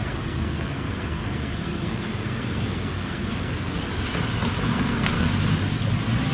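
A car driving across the level crossing on a wet road, its engine and tyres growing a little louder about four and a half seconds in, over a steady low rumble of traffic.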